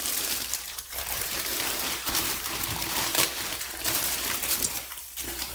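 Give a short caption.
Plastic courier bag crinkling and rustling as it is cut open with scissors and the wrapped box is pulled out of it, a dense run of crackles and small clicks.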